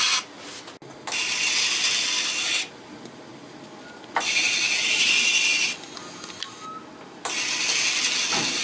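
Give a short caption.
Homemade retractable landing gear for an RC Nord 2501 Noratlas model, cycled up and down by its small electric motor and gear drive.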